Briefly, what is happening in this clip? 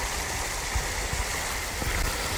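Steady rush of running water from a mountain creek or waterfall, with wind rumble and handling bumps on the phone's microphone.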